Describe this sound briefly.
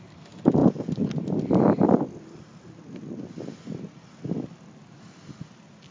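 Wind rushing over a handheld phone's microphone in uneven gusts while the filmer moves along on a bike ride.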